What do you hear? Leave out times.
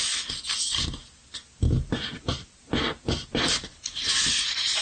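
A square sheet of origami paper being folded by hand: rustling and crackling as the sheet is bent, with sharp snaps and rubs as fingers press the crease flat against the tabletop.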